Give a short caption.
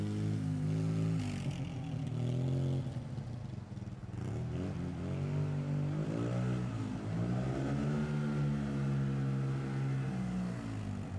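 Yamaha T-MAX 530 maxi-scooter's parallel-twin engine through an Akrapovic exhaust, ridden hard in sport mode, its pitch climbing and falling repeatedly as it accelerates and eases off.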